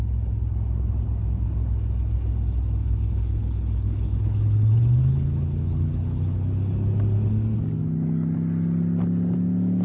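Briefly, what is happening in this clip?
Engine of a turbocharged squarebody pickup heard from inside the cab.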